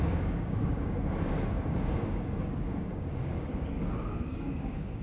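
Seoul Subway Line 9 train running underground, heard from inside the passenger car: a steady rumble of wheels on rails and running gear.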